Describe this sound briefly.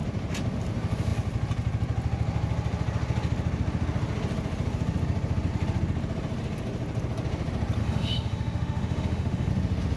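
Auto-rickshaw engine running steadily and loudly while driving, heard from inside its open cabin.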